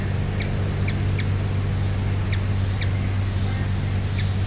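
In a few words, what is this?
insects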